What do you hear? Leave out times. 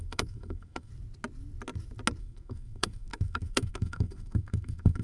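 Kinetic sand chunks crushed in a glass under a wooden muddler.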